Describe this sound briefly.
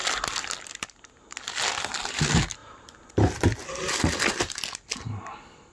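Clear plastic bags of small steel hub parts crinkling as they are handled and rummaged through, in several bursts with a few sharp clicks.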